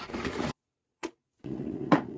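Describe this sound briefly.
Water running and being poured in a few short, separate stretches, among them a kettle pouring into a mug.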